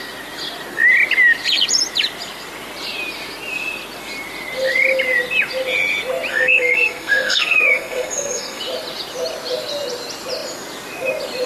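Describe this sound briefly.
Birds chirping in scattered bursts of short squeaky notes, with sharp clicks now and then as a crimson rosella pecks at seed on a wooden rail.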